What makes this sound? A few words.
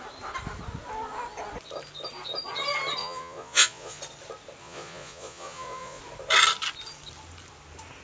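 chicken, spoon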